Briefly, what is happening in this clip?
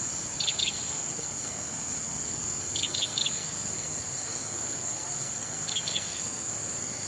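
Steady high-pitched drone of insects.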